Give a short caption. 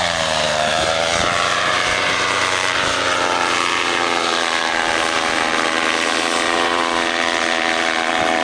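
Paramotor engine and propeller running at high power through the take-off run and climb-out.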